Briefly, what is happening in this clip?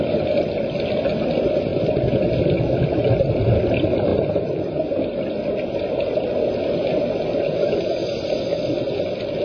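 Steady rushing water noise recorded underwater, with the bubbling of divers' exhaled air.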